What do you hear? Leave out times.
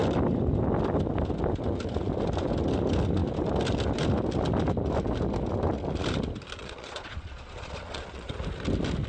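A vehicle's engine running as it drives along a rough dirt track, with frequent knocks and jolts from the bumpy surface.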